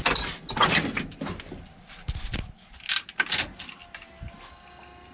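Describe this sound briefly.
Clicks, rattles and knocks of handling.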